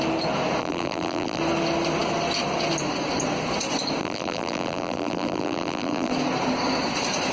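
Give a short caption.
Mercedes-Benz OM457LA inline-six diesel of an O500 UA articulated bus, heard from inside the passenger cabin, pulling the bus along: the engine note climbs and steps down several times as the ZF Ecomat automatic gearbox shifts. Sharp rattles and knocks from the bus body come through over the engine.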